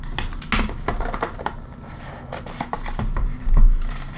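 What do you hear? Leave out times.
A trading-card box and its packaging being opened and handled: irregular sharp clicks and taps, with some crinkling and tearing of wrapping.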